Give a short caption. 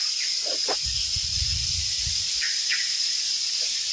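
A steady high-pitched insect chorus.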